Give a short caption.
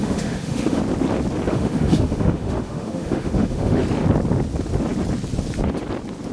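Wind buffeting the microphone as a low, gusty rumble, with leaves rustling.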